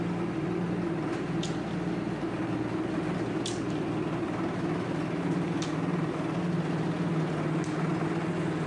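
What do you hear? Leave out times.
Motor of a rattan pole sizing machine running steadily.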